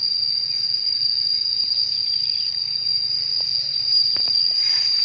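Insects calling in one steady, unbroken high-pitched drone, with a brief rustling noise near the end.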